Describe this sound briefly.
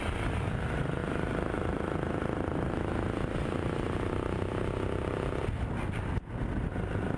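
Rental kart's Yamaha MZ200 single-cylinder four-stroke engine running hard on the lap, its pitch rising and falling as it accelerates out of corners and eases off into them. There are a few brief dips in the engine note.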